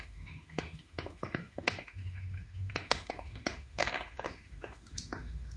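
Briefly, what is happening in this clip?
Cat chewing and smacking on pieces of cooked meat: a dense, irregular run of short wet clicks and smacks, mixed with rain dripping.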